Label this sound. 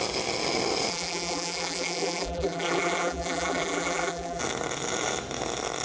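welding arc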